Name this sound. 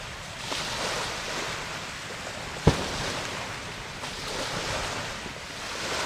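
water and wind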